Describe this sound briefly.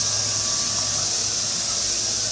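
Steady high-pitched background hiss with a faint low hum underneath.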